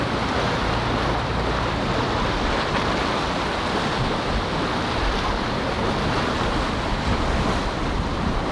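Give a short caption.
Steady wash of sea and surf with wind buffeting the microphone.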